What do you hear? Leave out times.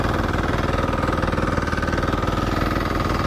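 Small engine of a walk-behind vibratory roller running steadily as the roller compacts loose backfill soil.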